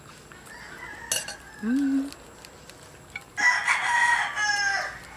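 A rooster crowing once, a call of about a second and a half that ends on a falling note, with a short low sound about two seconds in.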